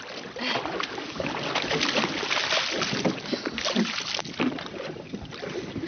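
Water splashing and slapping against an aluminium boat hull in irregular sharp splashes as a hooked coral trout thrashes at the surface beside the boat.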